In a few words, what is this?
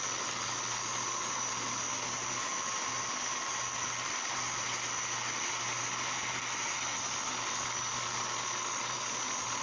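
metal lathe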